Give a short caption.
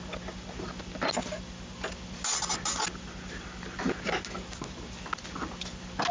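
Aluminium rod clinking and knocking against a bench vise and its homemade bending mandrels as it is repositioned and bent by hand: a dozen or so sharp, scattered clinks.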